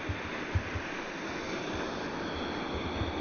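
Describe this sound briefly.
Steady motor whine from the RC airboat's two brushless-motor ducted fans. It cuts to a long stretch of even rushing noise with no clear tone.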